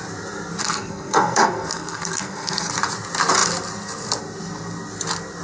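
Model rocket motor mount parts being taken out of their package and handled on a tabletop: scattered light clicks and taps, the loudest a pair about a second in.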